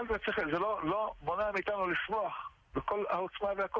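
Only speech: a person talking in Hebrew in quick phrases, with the sound cut off above the range of a telephone line, so it sounds narrow and phone-like.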